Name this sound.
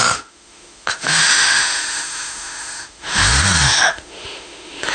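snoring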